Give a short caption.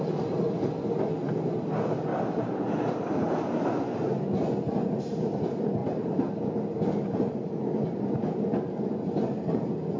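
A 1928 Milan "Peter Witt" streetcar rolling along its rails, heard from on board: a steady, dense running noise of the car on the track with a few sharp knocks.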